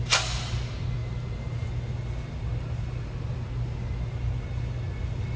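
Steady low rumble of a 2015 Toyota 4Runner's engine and tyres heard from inside the cabin while driving. A sharp click or knock comes just under half a second in.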